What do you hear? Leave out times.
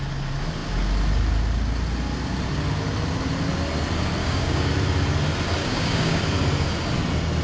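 Dennis Trident double-decker bus's diesel engine heard from inside the passenger saloon.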